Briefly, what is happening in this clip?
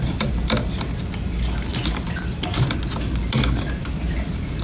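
Small plastic and metal clicks and knocks of hands plugging cable connectors into a Triton ATM's receipt printer.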